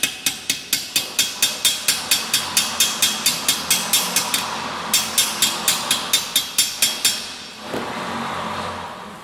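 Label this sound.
hammer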